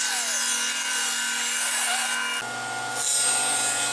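Table saw cutting thin plywood strips: the blade rasps through the wood over the saw's steady hum, with a short louder burst a little after three seconds.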